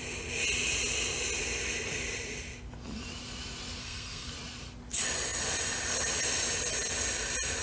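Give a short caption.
Breathy hissing of air through nose and mouth while a big bubble-gum bubble is blown up, in two long stretches.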